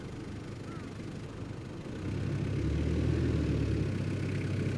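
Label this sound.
van engine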